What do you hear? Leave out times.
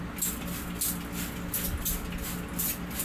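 A plastic trigger spray bottle spritzing water onto window glass, about eight short hissing squirts at uneven intervals, wetting the glass before frosted privacy film is laid on.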